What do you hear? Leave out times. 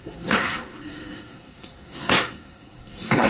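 Kitchen knife cutting tomatoes and red onion on a plastic cutting board.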